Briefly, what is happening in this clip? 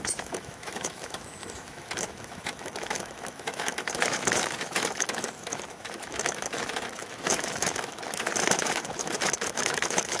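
Wheelchair rolling over a cracked, uneven concrete sidewalk: continuous rattling and clicking.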